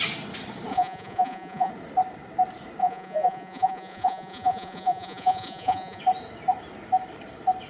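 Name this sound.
bird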